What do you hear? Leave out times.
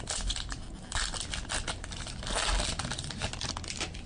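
A trading card pack's wrapper being torn open and crinkled in the hands: irregular crackling bursts.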